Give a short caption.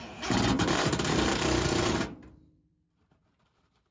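Cordless DeWalt impact driver driving screws in three separate runs.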